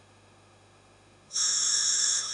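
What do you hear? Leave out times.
Breathing through a scuba regulator fitted to a Dräger full-face mask.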